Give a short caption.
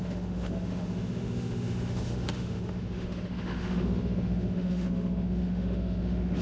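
A fishing boat's engine running steadily, a constant low hum, with a few light clicks on top.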